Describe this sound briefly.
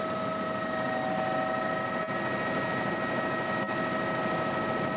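Helicopter engine and rotors heard from inside the cabin in flight: a steady, loud running noise with a high, even whine over it.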